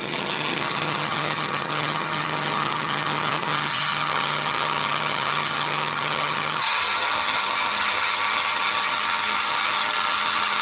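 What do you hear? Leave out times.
Electric blender motor starting up and running steadily, blending frozen strawberries with cream into an ice cream mix.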